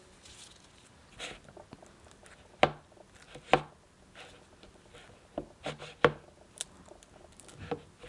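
A spatula working softened butter in a bowl: soft squishing and scraping with about a dozen irregular sharp clicks and taps of the spatula against the bowl.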